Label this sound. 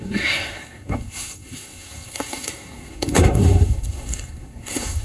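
car door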